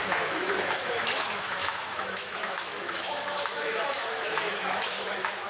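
Table tennis balls clicking sharply and irregularly off rubber-faced bats and the table tops in rallies, over a background of voices.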